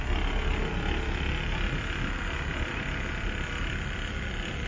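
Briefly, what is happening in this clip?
Steady drone of a passenger boat's engine under a constant rushing noise of water and air, heard on board while under way.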